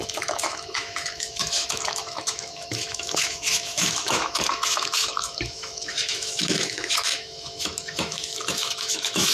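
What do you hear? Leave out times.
A dog licking and gulping wet canned food from a stainless steel bowl: irregular wet smacking and lapping with frequent small clicks and clinks of tongue and teeth against the metal.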